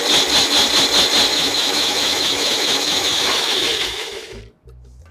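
Electric mixer grinder (mixie) running at full speed, grinding a wet green chutney paste in a small jar, with a high whine and a rapid throb. It is switched off a little over four seconds in and spins down over about half a second.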